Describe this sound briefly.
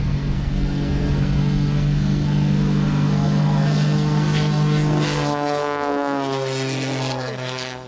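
Pitts Special S2S aerobatic biplane's piston engine and propeller at full power on the take-off run.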